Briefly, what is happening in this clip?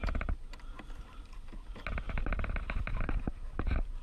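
Clicks, knocks and rattles from handling a metal ferret carry box, its catches and hinged doors worked to let the ferrets out, with rustling.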